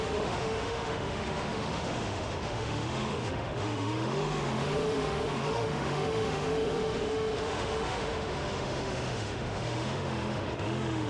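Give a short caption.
Dirt late model race car's V8 engine at racing speed, heard from inside the car.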